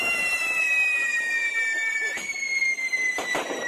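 Diwali fireworks whistling: two steady high whistles slowly falling in pitch over a fizzing hiss, one of them stopping about two and a half seconds in, with a few sharp cracker bangs near the end.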